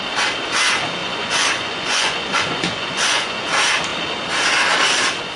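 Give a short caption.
Black felt-tip marker drawing on paper. A long stroke comes first.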